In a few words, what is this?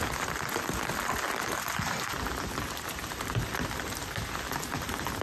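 rain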